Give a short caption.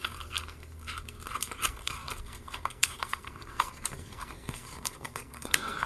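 Hands handling and working small parts of a cardboard pop-up diorama kit: faint, irregular rustles, crinkles and small clicks.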